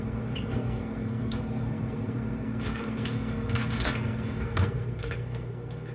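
Scattered light clicks and taps of kitchen items being handled out of sight, with a louder knock about four and a half seconds in, over a steady low electrical hum.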